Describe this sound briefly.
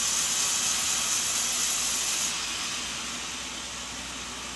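Sawmill saw running steadily through coconut wood.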